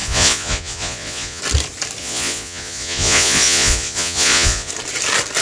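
Clear plastic wrap around a rolled diamond painting canvas crinkling and rustling as it is handled and unwrapped. Scattered sharp crackles build to a denser rustle in the second half.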